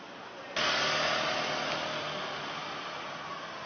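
Outdoor traffic noise with a motor vehicle engine running. It comes in abruptly about half a second in, slowly fades, and is cut off just before the end.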